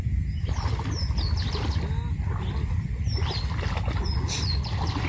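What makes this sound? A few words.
water splashing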